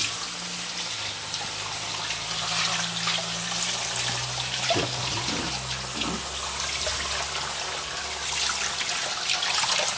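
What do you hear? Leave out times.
Sink spray hose running steadily at a salon washbasin, water splashing over a client's head and into the basin as lather is rinsed out of his braided hair.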